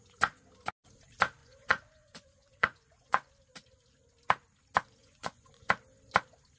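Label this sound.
knife chopping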